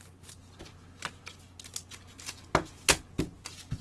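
Trading cards and their plastic holders being handled and set down on a table: a run of light clicks and taps, with a few sharper ones in the second half.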